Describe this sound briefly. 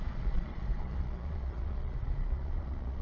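A car driving, heard through a dash camera: a steady engine and road rumble.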